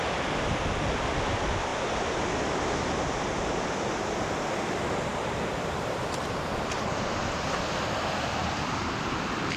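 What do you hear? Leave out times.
A fast mountain river rushing over boulders in a rocky gorge, a steady, loud rush of water.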